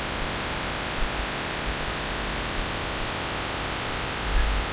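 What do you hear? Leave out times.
Low-level recording noise: a steady hiss with a faint hum, broken by irregular soft low bumps.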